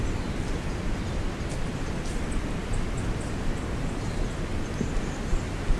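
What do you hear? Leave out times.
Forest ambience: a steady, even rushing noise with scattered short, high chirps over it.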